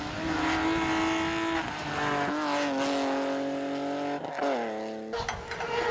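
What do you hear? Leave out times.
Race car engines running at high revs on a hillclimb. The first engine holds a steady high note.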